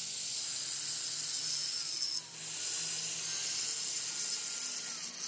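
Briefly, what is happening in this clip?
Electric angle grinder with an abrasive disc grinding the broken end of a steel truck front axle beam: a steady, hissing grind with the motor's pitch sagging and recovering under pressure.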